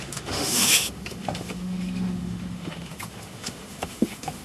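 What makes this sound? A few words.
foil wrapper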